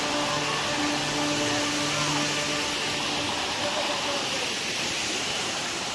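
Shallow stream water running steadily over rocks, an even rushing wash. A faint steady low hum lies under it and fades out about halfway through.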